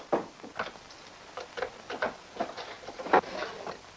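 Small clicks and knocks of a key turning in a wooden desk drawer's lock and the drawer being pulled open, with a sharper knock near the end.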